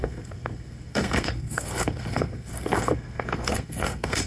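Clear plastic bag around a plush toy crinkling and rustling in short, irregular bursts as it is handled and opened.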